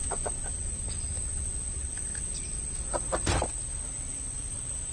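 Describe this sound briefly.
Mostly quiet outdoor scene with a few faint short animal calls.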